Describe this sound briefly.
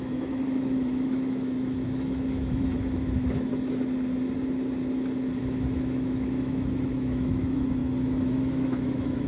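Backhoe's diesel engine running steadily with an even hum, with a few sharp knocks along the way.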